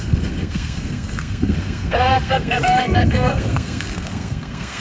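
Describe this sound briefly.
Ski edges scraping across packed snow in repeated hissing sweeps as slalom racers turn past the gates, with wind rumbling on the microphone. Voices speak at times.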